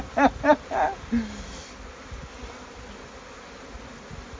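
Honey bees humming around an opened hive as a frame is lifted out: a faint, steady drone. A person's voice is heard in the first second.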